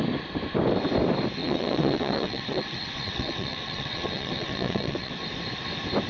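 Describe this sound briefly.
Wind rushing over a GoPro Hero 9's microphone on a road bike at speed, with tyre hiss on wet asphalt.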